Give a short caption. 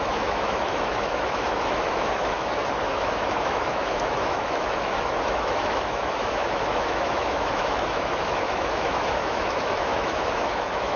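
Steady rain falling on foliage: an even, unbroken hiss with no single drops standing out.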